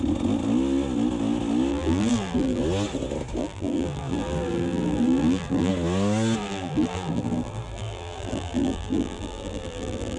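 A 300 cc two-stroke enduro motorcycle being ridden off-road, its engine revving up and down over and over as the throttle is opened and shut, with some clatter.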